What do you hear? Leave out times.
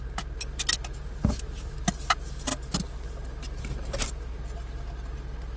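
Metal utensils clinking against a frying pan and plate, with clam shells knocking together, as spaghettini with clams is plated: many short sharp clicks at irregular intervals. A steady low hum lies underneath.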